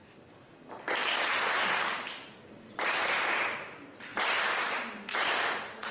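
Audience applauding in repeated bursts, each about a second long, starting suddenly and tailing off, about five times.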